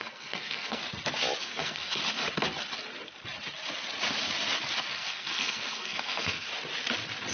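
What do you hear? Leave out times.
Clear plastic wrapping crinkling and rustling as it is pulled off a boxed stand mixer, a continuous run of small crackles.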